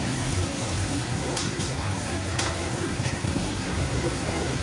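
Beef sizzling on a steel teppanyaki griddle with a steady hiss, and a few sharp clinks of a metal spatula and fork striking and scraping the griddle plate between about one and a half and three and a half seconds in.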